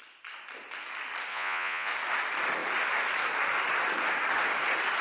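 Audience applause in a concert hall: a few scattered claps that within about a second build into steady, full applause.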